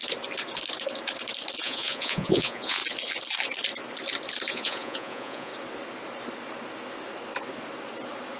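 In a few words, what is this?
card wrapper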